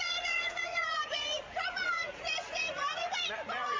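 A woman yelling taunts in a high-pitched voice, several shouted phrases one after another.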